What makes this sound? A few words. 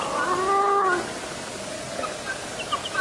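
cat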